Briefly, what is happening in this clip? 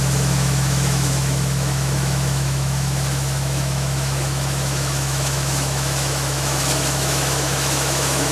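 A deep, steady gong tone that starts just before and slowly fades throughout, over the wash of sea surf breaking on rocks.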